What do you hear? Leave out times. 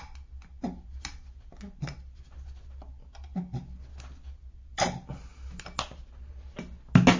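Handling a plastic body-wash bottle and a glass tumbler while squeezing the wash into the glass: a scatter of light clicks and taps.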